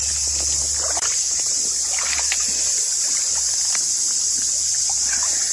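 Small splashes and water sloshing as a released rainbow trout swims off through shallow water, a scatter of short irregular splashes over a steady low rumble.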